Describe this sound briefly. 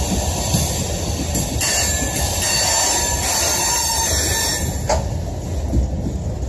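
Loaded coal cars rolling past: their steel wheels squeal and screech against the rail over a low rumble.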